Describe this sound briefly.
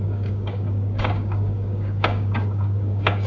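Irregular clicks and small knocks of a screwdriver turning the heatsink retaining screws down onto the processor in a desktop PC's metal case, over a steady low hum.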